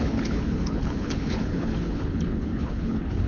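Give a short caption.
Steady low outdoor rumble with faint light ticks scattered through it.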